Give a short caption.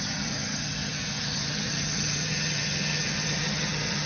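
Norwood portable bandsaw mill running under load, its gas engine holding a steady speed while the band blade saws through a log with a high hiss.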